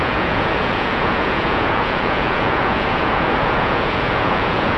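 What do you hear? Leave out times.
Wind rushing over the onboard camera's microphone on a Ritewing Mini Drak FPV flying wing in fast flight: a loud, steady noise with a faint steady hum under it.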